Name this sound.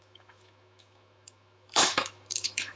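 knock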